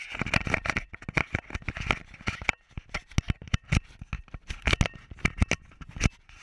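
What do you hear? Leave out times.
Scraping, rubbing and irregular clicking right at a GoPro worn in a dog harness mount as a beagle moves about, her fur and the harness rubbing and knocking against the camera housing.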